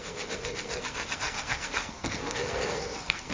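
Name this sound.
paintbrush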